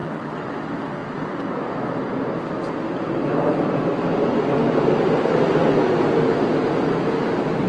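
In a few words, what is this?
vehicle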